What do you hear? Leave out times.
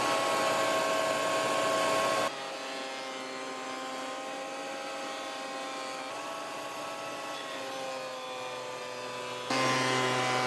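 Electric miter saw cutting an acacia handle blank, its motor whine sagging in pitch under load.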